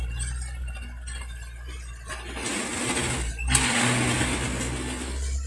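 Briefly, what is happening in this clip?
Engine of a van or small truck heard from inside the cab while driving, its note rising and falling with the throttle.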